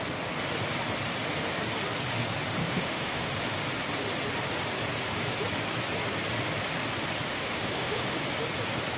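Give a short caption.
Small waterfall pouring over a stone ledge into a shallow pool: a steady, unbroken rush of splashing water.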